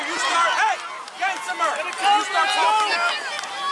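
Several high-pitched voices shouting and calling over one another without clear words, as youth soccer players and sideline spectators yell during play.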